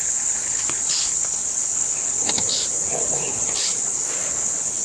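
Steady high-pitched insect drone, with a few brief chirps breaking in over it.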